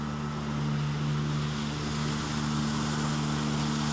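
Motorboat engine running at a steady pitch, growing louder as the boat approaches.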